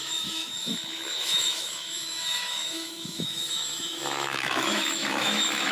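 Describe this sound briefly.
Mikado Logo 600 electric radio-controlled helicopter flying aerobatics: its Spinblades 610 main rotor blades and electric motor give a high whine and a rotor noise that rise and fall in pitch and loudness as it swings through manoeuvres. Several sudden loud swells come through.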